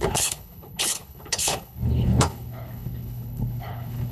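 Short metallic clicks and knocks of a socket and breaker bar being worked on a car's underbody bolt. From about two seconds in, a steady low hum sets in.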